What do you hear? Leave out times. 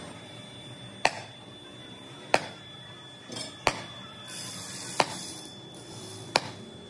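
Sledgehammer blows on cast iron scrap, breaking the curved pieces apart: about ten sharp metallic strikes.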